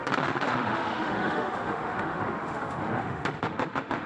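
Fireworks show going off: many sharp crackles and bangs in quick succession, coming thickest near the end, with a few whistles about a second in, over a steady hubbub of a crowd.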